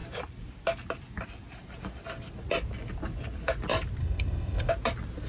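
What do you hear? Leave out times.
A spoon scraping and clicking against a clear plastic cup of yogurt parfait: a few short, scattered clicks with quiet gaps between them.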